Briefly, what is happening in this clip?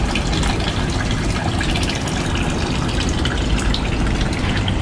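Running water trickling steadily, with many small drips scattered through it.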